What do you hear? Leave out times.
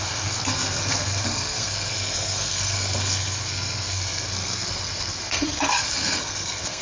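Noodles being stir-fried in a metal wok: a steady sizzle with the spatula stirring and scraping, and a few sharp knocks of the spatula against the wok, over a steady low hum.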